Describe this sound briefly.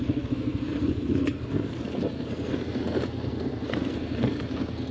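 Honda X-ADV 750's parallel-twin engine through a full Akrapovic exhaust, riding along. Its pitch rises and falls with the throttle.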